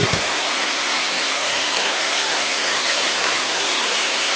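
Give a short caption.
Steady, even outdoor hiss.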